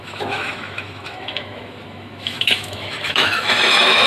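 Metal pizza-cutter wheel rolling and scraping against a ceramic plate as it slices soft fried malpua pancakes, with a few light clicks and a louder scrape of about a second near the end.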